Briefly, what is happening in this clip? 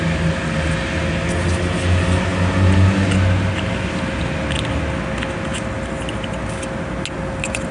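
Small plastic clicks and handling noise from a trunk cargo light's plastic socket and cover as a 194 LED bulb is fitted into it.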